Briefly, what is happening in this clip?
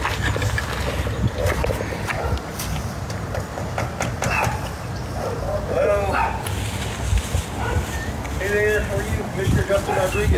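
Footsteps on concrete and the low rumble of a handheld phone being carried while walking.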